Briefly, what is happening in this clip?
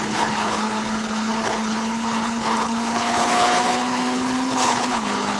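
Honda CRX race car's B20 VTEC four-cylinder engine heard from inside the cockpit, running hard at high revs.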